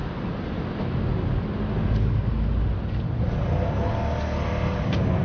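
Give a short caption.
Road traffic: cars passing, steady and fairly loud.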